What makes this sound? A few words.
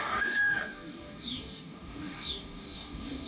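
birds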